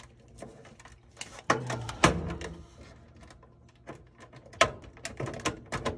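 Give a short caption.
Hand screwdriver driving a self-tapping screw into a washing machine's plastic control-board housing.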